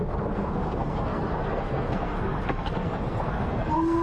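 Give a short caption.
15-inch gauge steam locomotive River Mite running along the line, a steady heavy running noise from the engine and track.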